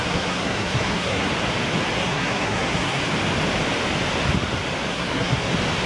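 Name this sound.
waterfall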